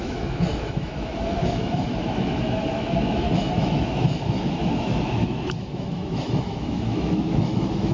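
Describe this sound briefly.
A 485-series electric train pulling out and passing close by, its running note rising in pitch as it gathers speed.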